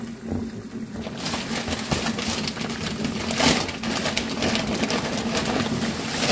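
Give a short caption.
Broth with sliced vegetables bubbling at a boil in a frying pan.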